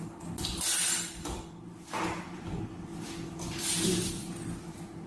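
Kitchen handling noises: a sharp clatter about half a second in, then a few softer knocks and clinks, over a steady low hum.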